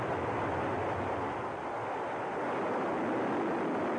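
MGM-52 Lance missile's liquid-fuel rocket booster burning just after launch: a loud, steady rushing noise that holds without let-up.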